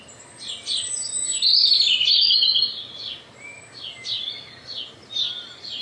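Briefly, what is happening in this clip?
Dawn chorus: many songbirds singing at once, their songs and calls overlapping throughout, including a fast, evenly pulsed trill.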